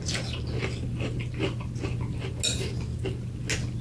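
Metal spoon clinking and scraping in a ceramic bowl of cereal and milk: faint scattered clicks, with one sharp clink about two and a half seconds in and another about a second later.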